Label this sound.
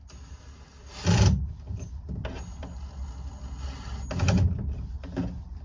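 cordless drill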